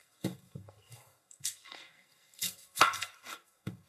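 Chef's knife cutting a brown onion on a wooden chopping board: irregular knocks of the blade striking the board, about eight in four seconds.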